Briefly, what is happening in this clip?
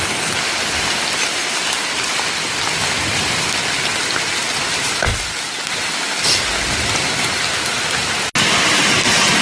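Steady rain falling, an even hiss.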